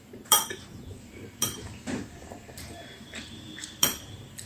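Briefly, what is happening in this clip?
Metal spoon clinking against ceramic crockery while scooping curry: about five sharp clinks, each with a brief ring.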